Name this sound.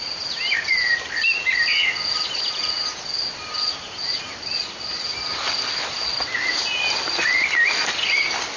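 insect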